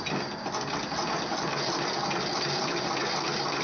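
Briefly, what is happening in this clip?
Singer 127 treadle sewing machine, a vibrating-shuttle machine, stitching through a quilt with a walking foot.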